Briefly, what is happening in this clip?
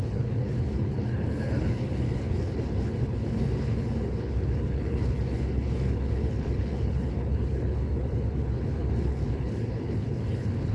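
Car travelling steadily along a highway, heard from inside the cabin: a constant low rumble of engine and tyre road noise.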